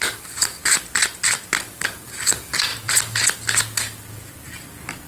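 A tarot deck being shuffled by hand, the cards slapping together in quick, even clicks about four a second; the shuffling stops about four seconds in, leaving a few faint ticks.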